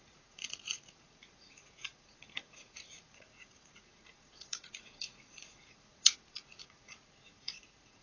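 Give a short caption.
Scattered small plastic clicks and snaps from a Transformers Optimus Prime figure's joints and panels being moved and clicked into place.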